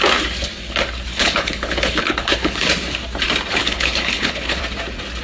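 Flour being scooped out of a paper flour bag with a measuring cup: a run of rustles, scrapes and light knocks as the cup digs in and the bag crinkles.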